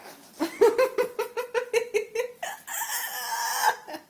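A girl laughing hard in quick, clucking bursts, about five a second, then a long breathy wheeze near the end.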